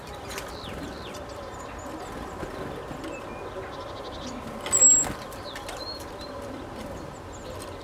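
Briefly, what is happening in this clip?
Great tits coming and going at a wooden bird feeder: wing flutters and scattered sharp knocks as birds land and move on the wood, with a few short, high, thin calls.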